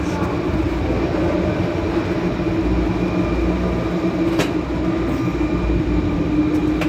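A steady mechanical drone with a held hum and low rumble, broken by two sharp clicks, one about four and a half seconds in and one near the end.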